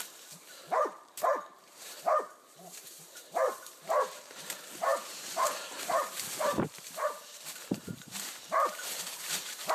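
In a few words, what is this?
dog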